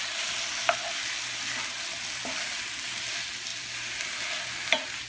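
Diced chicken and turkey sausage with onions and peppers sizzling steadily in a frying pan as they are stirred, with a few sharp knocks. The sizzle gets a little quieter near the end.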